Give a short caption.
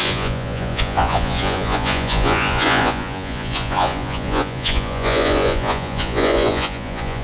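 A man slurping janchi guksu, thin wheat noodles in broth, between stretches of chewing. Several long slurps come through.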